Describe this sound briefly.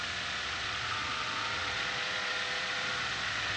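Paramotor's Vittorazi Moster two-stroke engine and propeller running at a steady throttle in flight, a constant pitched hum over a steady hiss.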